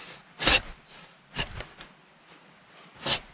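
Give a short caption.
Irregular knocks and thuds of wood being handled, about six in all.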